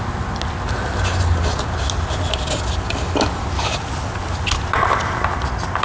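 Motor oil pouring from a quart bottle into a screw-in funnel, then knocks and clicks as the funnel is lifted out and handled, the sharpest knock about four and a half seconds in.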